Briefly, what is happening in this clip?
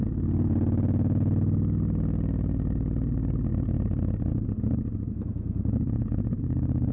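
Triumph Scrambler 1200 XC's 1200 cc parallel-twin engine running under way, the throttle opened and closed several times so the engine note rises and drops back.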